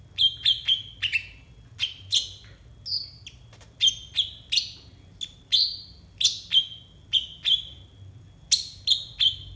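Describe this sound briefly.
A caged male sunbird (konin) singing: quick runs of short, sharp chirps, many sliding downward.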